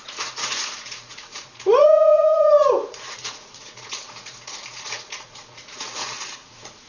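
Wrapping paper crinkling and tearing in a poodle's teeth as it tugs at a gift, with rustling in short bursts throughout. About one and a half seconds in, one long high-pitched whine, lasting a little over a second and gliding up at the start and down at the end, is the loudest sound.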